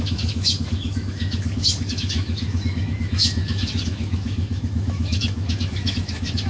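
A steady low hum runs throughout. Over it come short clusters of faint high clicks and squeaks from newborn Shih Tzu puppies nursing, several times.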